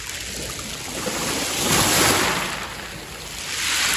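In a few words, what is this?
waves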